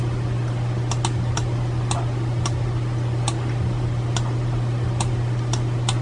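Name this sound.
computer mouse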